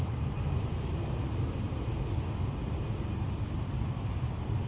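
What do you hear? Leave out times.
Boeing 747-400F jet engines rumbling on the landing rollout.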